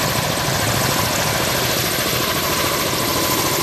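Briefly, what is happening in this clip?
Kamov Ka-32T coaxial-rotor helicopter lifting off and flying: a fast, steady rotor beat over the high whine of its turboshaft engines.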